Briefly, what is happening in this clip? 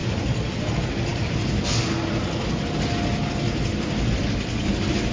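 A ghost train dark-ride car running along its track: a steady mechanical rumble and clatter.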